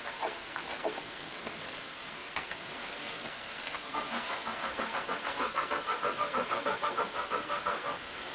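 Golden retriever panting rapidly and rhythmically, about five breaths a second, starting about halfway through. Before that, a few light rustles and clicks of wood shavings.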